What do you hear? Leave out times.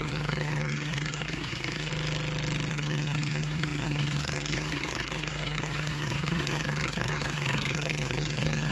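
Small garden tractor's engine running steadily while the tractor pushes snow with a front plow blade.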